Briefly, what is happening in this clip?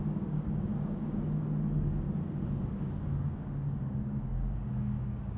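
Vehicle engine running while driving slowly.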